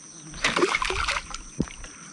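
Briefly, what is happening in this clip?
Fishing lure being retrieved across a river's surface from a kayak: light splashes and a few sharp clicks.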